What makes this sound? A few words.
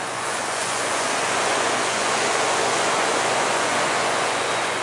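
ocean surf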